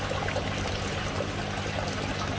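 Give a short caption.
Water trickling steadily into an aquaponics fish tank, with a faint steady low hum underneath.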